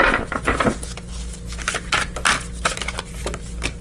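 A deck of oracle cards being shuffled by hand: irregular card clicks and rustles, the sharpest about a quarter-second in and again around two and a half seconds in.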